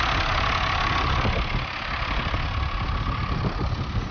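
Case tractor's diesel engine idling steadily while stopped.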